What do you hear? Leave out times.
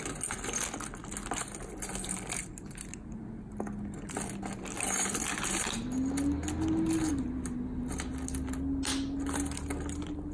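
Keys jangling on a keyring and a metal key clicking and scraping against the plastic casing of a 2015 Jeep Cherokee key fob as the fob is prised open. The handling comes in short bursts of rustling, with single sharp clicks now and then.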